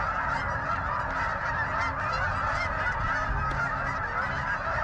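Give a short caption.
A large flock of geese honking.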